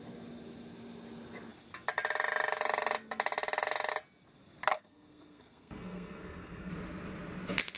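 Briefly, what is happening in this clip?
Hand file rasping in short strokes on the edge of a small steel hood patch.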